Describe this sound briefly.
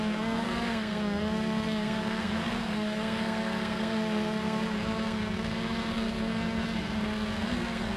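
Camera drone's motors and propellers whirring steadily.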